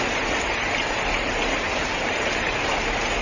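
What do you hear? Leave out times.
Heavy rain falling steadily on the car's roof and body, heard from inside the cabin as an even wash of noise.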